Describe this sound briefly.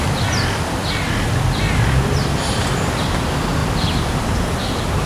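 Small birds chirping: a string of short, high calls, several falling quickly in pitch, over a steady background of outdoor noise.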